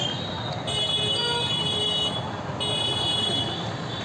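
Street traffic with vehicle horns honking over a steady traffic rumble: one horn held for about a second and a half starting about a second in, and a shorter one near three seconds.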